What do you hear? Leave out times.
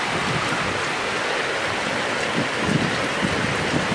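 Steady rain hissing as it falls on grass, puddles and a wet walkway during a thunderstorm, with scattered sharp drop ticks.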